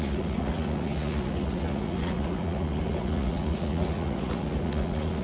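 A steady low machine hum with a few held tones, like a fan or air-conditioning unit running. Faint scuffs and ticks of cardboard and foam packing sound over it as a grow light is lifted out of its box.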